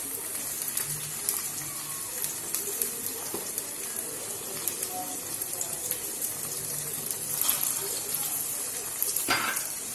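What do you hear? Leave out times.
Hot oil with fried onion and garlic sizzling and crackling in a pan as halved tomatoes are laid into it one by one, with a couple of sharper crackles later on.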